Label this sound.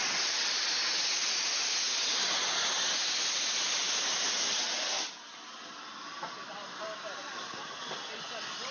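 steam locomotive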